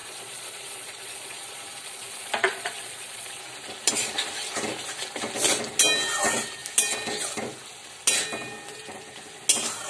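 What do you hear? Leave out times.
A metal spatula stirring a curry in a pan, with a series of clanks and scrapes against the pan, a few ringing briefly, over a steady sizzle from the bubbling gravy.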